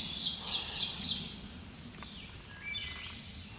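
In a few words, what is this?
wild turkey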